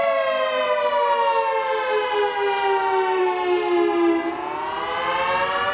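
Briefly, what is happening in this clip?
Federal Signal 3T22 three-tone outdoor warning siren sounding the attack signal.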